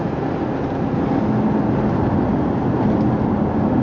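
Inside the cabin of a 2009 Mercedes-Benz S63 AMG driving at highway speed: steady road and tyre noise with the low drone of its 6.2-litre V8.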